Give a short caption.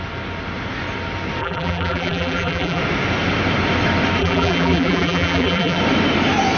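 Freight train hauled by a Class 66 diesel locomotive passing over a level crossing.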